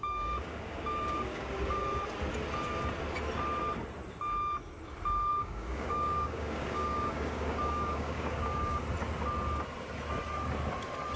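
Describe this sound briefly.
Heavy diesel earthmoving machinery running steadily.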